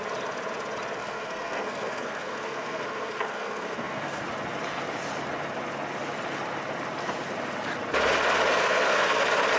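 Heavy diesel engine of machinery running steadily with a clattering rattle. It gets clearly louder about seven and a half seconds in.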